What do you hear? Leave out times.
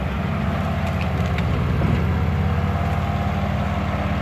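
Small vintage farm tractor engine running as the tractor drives and works its front-end loader, its pitch rising and falling several times with throttle and load.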